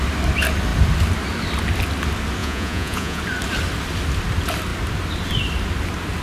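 Hands swishing cubes of elephant yam in water in a clay pot: light splashing and dripping, with scattered soft knocks as the pieces are lifted and dropped back.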